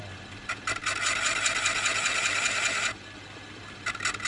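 Wood lathe running with a steady hum while a cutting tool scrapes decorative grooves into a turning dar-wood vessel. The scraping stops for about a second around three seconds in, leaving only the motor, then starts again near the end.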